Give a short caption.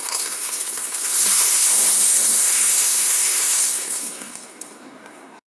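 Granulated sugar and coffee powder sliding off a folded card into an empty plastic bottle.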